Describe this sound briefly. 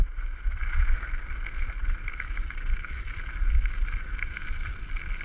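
Wind buffeting the microphone and the running noise of a mountain bike rolling fast down a gravel track.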